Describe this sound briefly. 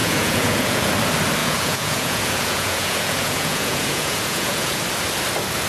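Torrential rain falling steadily: an even, unbroken hiss of a heavy downpour on pavement, grass and trees.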